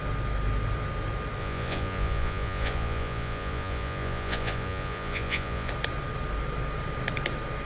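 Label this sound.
computer mouse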